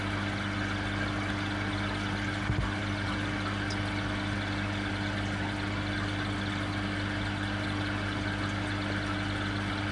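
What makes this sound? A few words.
aquarium pump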